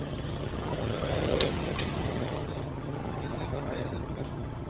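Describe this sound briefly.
Urban street ambience: a steady low rumble of road traffic under faint, distant voices.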